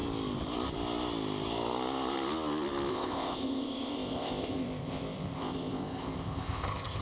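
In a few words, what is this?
dirt bike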